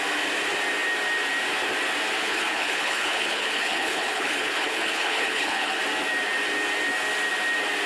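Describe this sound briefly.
Steady road, tyre and engine noise inside a car cruising at motorway speed, with faint tones that drift slowly up and down in pitch.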